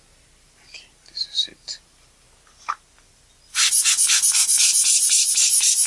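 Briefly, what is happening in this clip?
A few faint small clicks and scrapes.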